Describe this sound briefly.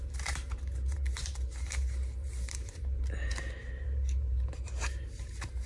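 Pokémon trading cards and their wrapper being handled: a scattered run of sharp clicks and snaps.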